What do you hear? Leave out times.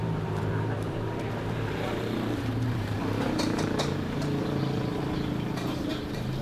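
City street at night: a steady low hum of vehicle traffic mixed with the chatter of passers-by.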